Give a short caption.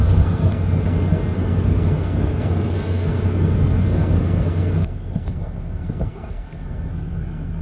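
A fishing boat's engine running steadily with a low hum.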